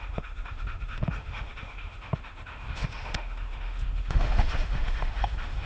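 American Staffordshire terrier panting right at the microphone, with scattered knocks and rustling from the camera strapped to its back.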